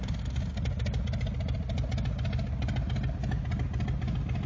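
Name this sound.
motorcycle exhaust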